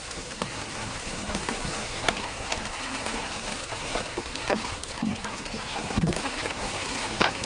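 A cast net full of live pilchards being emptied into a boat's live well: water streaming and dripping off the netting and many small baitfish flipping and splashing, a dense, irregular patter of small splashes and taps.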